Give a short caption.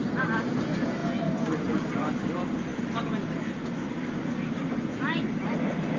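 Steady running noise inside a moving train carriage, with passengers chattering in the background.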